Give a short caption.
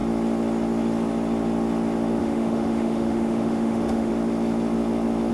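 A steady hum made of several even tones, unchanging throughout.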